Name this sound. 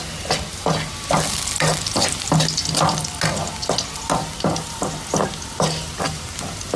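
stir-frying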